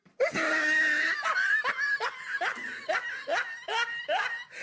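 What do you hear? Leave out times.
Hearty laughter: a wavering laugh, a brief pause.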